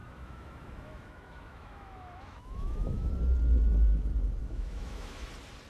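Distant sirens wailing, their pitch slowly rising and falling, over a low city rumble. About two seconds in, a loud deep rumble swells in with a hiss above it, then fades toward the end.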